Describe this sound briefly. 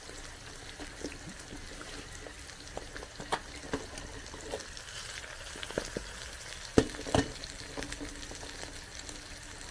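Eggs frying in a nonstick pan over an alcohol stove: a faint, steady sizzle. A few light knocks and clicks of the pan and its clip-on gripper handle come through it.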